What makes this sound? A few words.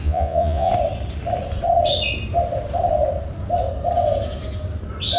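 dove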